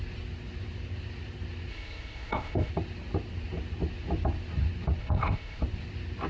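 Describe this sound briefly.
Irregular metal knocks and clicks of an old electric motor's housing parts.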